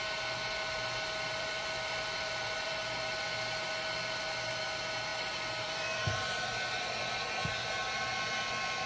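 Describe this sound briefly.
Heat gun running steadily, its fan blowing hot air to melt and smooth the inside walls of a paraffin-wax lantern.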